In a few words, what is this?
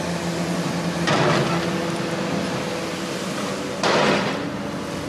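engine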